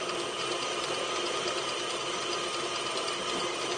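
KitchenAid tilt-head stand mixer running at high speed, its flat beater churning ground beef and crushed crackers in the steel bowl: a steady motor whine with a faint regular ticking.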